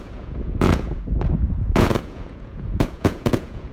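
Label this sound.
fireworks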